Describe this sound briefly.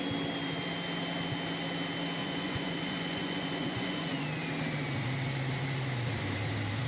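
Light single-engine propeller aircraft's engine running steadily during the landing rollout.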